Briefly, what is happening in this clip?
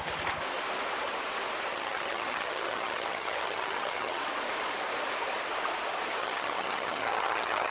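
Shallow rocky stream running over stones: a steady rush of flowing water.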